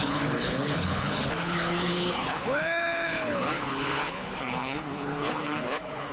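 Motocross bike engines revving up and dropping off as riders work the track, with one clear rev rising and falling about halfway through.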